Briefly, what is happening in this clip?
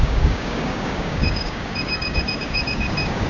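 Handheld metal-detecting pinpointer giving short, high beeps in quick trains as it is probed into the sand, signalling metal close to its tip.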